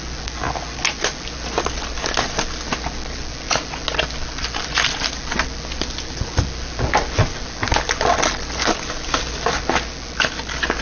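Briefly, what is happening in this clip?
Trading-card pack wrappers crinkling and tearing while packs are opened and cards and boxes are handled: an irregular stream of crackles and small clicks.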